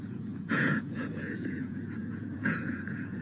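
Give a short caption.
Short, strained breath or voice sounds from a frail elderly man on a nasal oxygen cannula.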